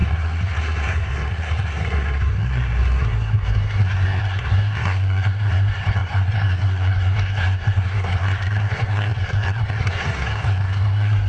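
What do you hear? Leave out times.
Micro sprint car's motorcycle engine heard from the cockpit, running at high revs.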